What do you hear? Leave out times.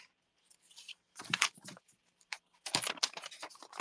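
Paper being handled: a sticky-note paper slip rustling and crinkling, with scattered light taps and clicks on a craft desk.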